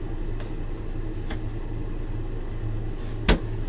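Steady low background hum with a couple of faint light ticks, then one sharp knock about three and a half seconds in, from a signed jersey being handled close to the microphone.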